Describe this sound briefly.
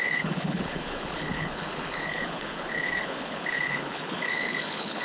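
Night chorus by a stream.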